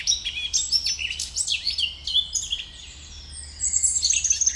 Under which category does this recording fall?
Soundscapes > Nature